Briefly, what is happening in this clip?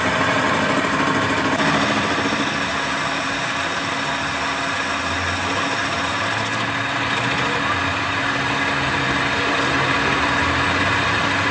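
Metal lathe running steadily while a cutting tool turns the rusty face of a steel hydraulic-cylinder outer plate coupling, giving a steady machine hum with cutting noise.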